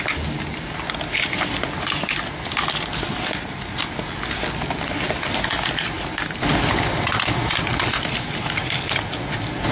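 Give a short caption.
Hard plastic Happy Meal toy puzzle pieces being handled and fitted together into a sphere: many irregular clicks, taps and scrapes of plastic on plastic as the parts snap into place.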